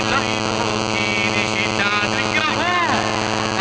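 A man preaching into a public-address microphone, his voice carried over a loud, steady electrical hum with many overtones. About three seconds in, his voice draws out into long rising and falling pitch sweeps.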